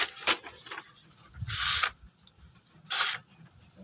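A thin spring-steel knife blade slicing through a sheet of paper twice, giving two short papery hisses about a second and a half apart, with light rustling of the paper. It is a paper-slicing sharpness test, and the clean cuts show the edge is sharp.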